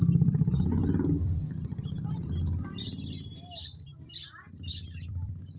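A low engine rumble dies away over the first couple of seconds. Then a flock of caged lovebirds chirps in short, high calls.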